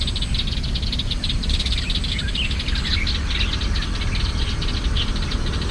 Ln., Zhongshan Rd., Bade Dist. - Morning farmland
Morning farmland, Birds sound, traffic sound
26 July 2017, 05:45